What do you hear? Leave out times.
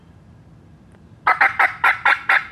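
Eastern wild turkey gobbler calling in loud, short bursts of rapid notes.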